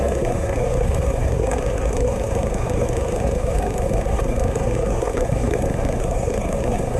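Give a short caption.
Steady motor hum holding one constant pitch.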